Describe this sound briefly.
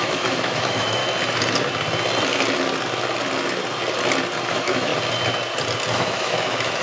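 Bosch electric hand mixer running on low speed, its beaters whisking an egg-and-sugar batter in a bowl.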